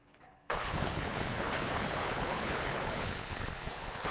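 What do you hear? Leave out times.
A few light clicks and knocks as the metal tube is positioned.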